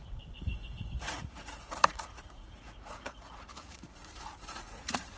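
Hollow plastic traffic cone knocking and scraping on a gravelly dirt yard as a horse noses it, picks it up in its teeth and sets it down: a few scattered sharp clacks, the loudest about two seconds in and another near the end.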